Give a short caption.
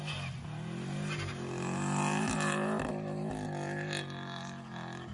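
1991 Subaru Legacy Turbo's turbocharged flat-four engine revving up and down again and again as the car drifts on snow under throttle.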